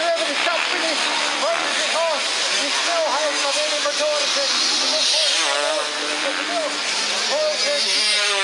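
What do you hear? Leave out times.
Motocross bike engines revving, the pitch sweeping up and down repeatedly as riders accelerate and shift past on the dirt track.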